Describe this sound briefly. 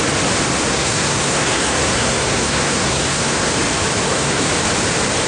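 Steady rushing of whitewater: a fast creek pouring through rapids over boulders.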